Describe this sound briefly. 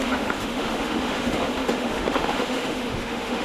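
Mountain bike rolling fast down a dry dirt and gravel trail: continuous tyre rumble over packed dirt with a steady hum underneath. The bike rattles, and a few sharp knocks come from bumps.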